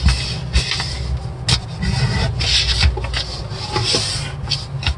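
A folded sheet of paper pressed flat and creased by hand on a tabletop: faint rustling with a few small crackles and clicks.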